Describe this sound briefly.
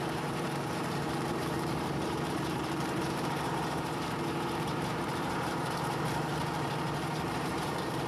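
Fox-body Ford Mustang's V8 idling steadily in the burnout box.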